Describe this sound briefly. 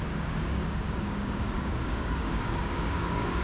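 Steady city road traffic noise: a continuous low rumble with a hiss on top, without breaks.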